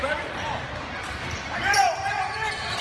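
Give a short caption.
Basketball game sound in a gym: a basketball bouncing on the hardwood court, with players' and spectators' voices calling out, echoing through the hall.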